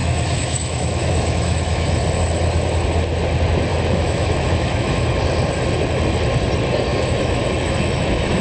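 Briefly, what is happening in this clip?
A long freight train of cement hoppers and boxcars rolling past, with steady wheel-on-rail noise and clatter.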